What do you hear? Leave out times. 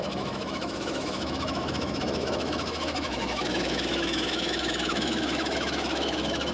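Radio-controlled 6x6 scale truck's electric motor and gearbox whirring as it drives over sand and gravel.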